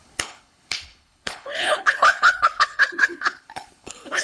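Three sharp smacks about half a second apart, then a woman's burst of laughter in quick pulses lasting about two seconds, with more laughter starting near the end.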